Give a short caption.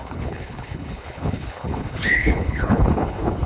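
Indistinct voices of passers-by, with wind buffeting the microphone in low, irregular gusts.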